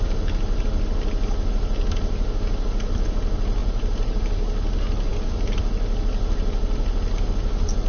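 Steady low rumble inside a car cabin, with faint mouth sounds of someone eating a spoonful of ice cream.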